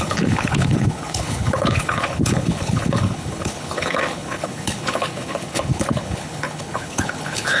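Snail shells clicking and knocking as they are dropped by hand into a clay pot and against one another, an irregular run of sharp clinks.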